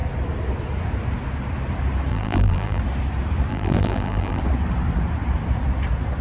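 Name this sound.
car door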